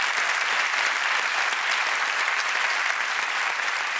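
Audience applauding: many hands clapping steadily as a dense, even patter.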